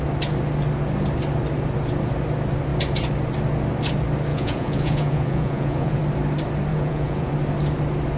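Steady low hum and hiss, with scattered light clicks from fishing rods and line being handled and rigged.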